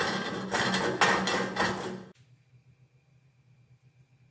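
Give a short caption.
Workshop tool noise: several short bursts of a power tool working, with clicks and knocks of metal parts being handled between them.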